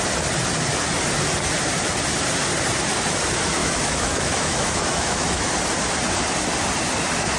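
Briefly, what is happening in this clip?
Steady rushing of a forest stream running over rocks beside the trail.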